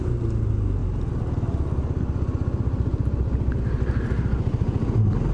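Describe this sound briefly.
Yamaha Majesty S scooter's single-cylinder engine running while being ridden, its pitch rising and falling several times with the throttle, over a steady rush of wind noise.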